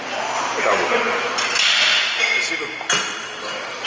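Two metallic clanks from a cable crossover machine as a set of cable pullovers ends at failure and the bar and weight stack come to rest: a loud ringing clank just before the midpoint, then a lighter one about a second later. Before the clanks there is a strained grunt from the lifter.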